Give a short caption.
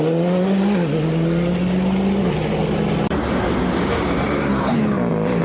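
Rally cars at full throttle on a tarmac stage. First a Škoda Fabia R5's turbocharged four-cylinder revs up and drops at each gear change as it drives out of a hairpin.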